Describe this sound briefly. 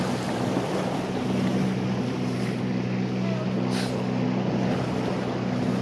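Small motorboat's engine running steadily with a constant low hum, with water rushing along the hull and wind on the microphone.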